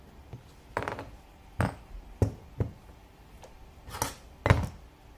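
A nylon mallet striking a pricking iron, driving its prongs through leather to punch stitching holes: six uneven, sharp knocks over about four seconds, the last one the loudest.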